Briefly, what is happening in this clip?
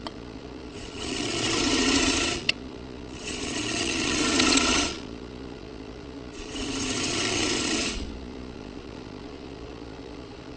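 Bowl gouge cutting a spinning walnut bowl blank on a Powermatic wood lathe.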